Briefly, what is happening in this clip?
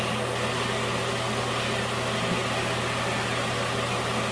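Steady low hum with faint background hiss.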